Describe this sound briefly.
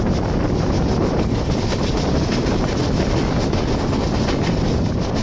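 Indian Railways express train running at speed: a loud, steady rumble with frequent, irregular sharp clicks as the wheels pass over the rails.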